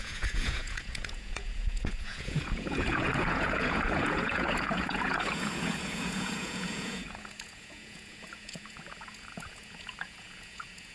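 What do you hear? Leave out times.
Scuba diver's exhaled breath bubbling out of the regulator underwater.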